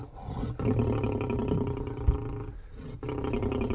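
African lion growling and roaring in long bouts with short breaks between, the sound of a lion at bay making a stand against the hunters. A single sharp knock sounds just past halfway.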